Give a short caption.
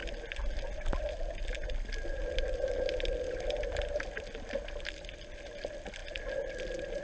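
Muffled underwater water noise recorded through a GoPro's waterproof housing: sloshing and gurgling, with scattered small clicks.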